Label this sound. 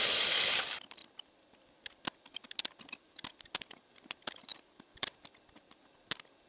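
drill and welder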